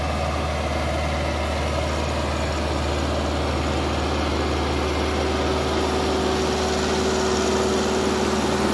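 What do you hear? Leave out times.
Massey Ferguson 385 tractor's four-cylinder diesel engine running steadily under load while the new tractor pulls a tine cultivator through the soil during its running-in.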